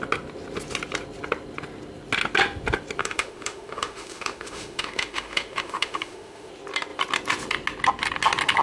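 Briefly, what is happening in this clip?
Irregular clicks and taps of a cordless-drill battery pack's plastic case being turned over and handled in gloved hands, with a few louder knocks and some rustling.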